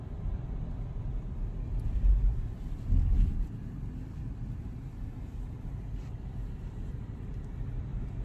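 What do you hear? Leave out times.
Car driving along a road, heard from inside the cabin: a steady low rumble of tyres and engine, with a few short, louder low swells along the way.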